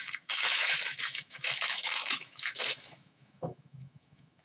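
A 2015-16 O-Pee-Chee Platinum hockey card pack wrapper being torn open and crinkled, a run of crackling and rustling for about three seconds, followed by a couple of faint clicks.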